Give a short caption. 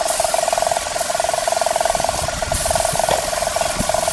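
Air-powered spray-painting rig spraying primer onto a steel truck body: a steady machine whine with a hiss.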